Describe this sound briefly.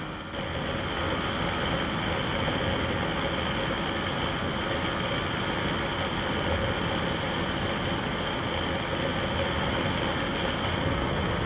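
Yamaha MT-15's 155cc single-cylinder engine running under way, with wind noise on the microphone.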